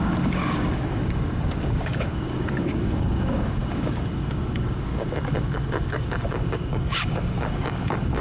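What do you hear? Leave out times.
Strong wind buffeting the microphone on open water.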